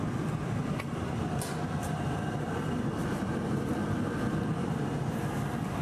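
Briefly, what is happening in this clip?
JR West 521-series electric train at the platform, running with a loud steady rumble.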